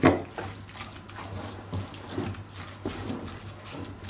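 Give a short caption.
Wooden spoon stirring and pressing a thick, wet mixture of shredded chicken, soaked bread and ground walnuts in a glass bowl.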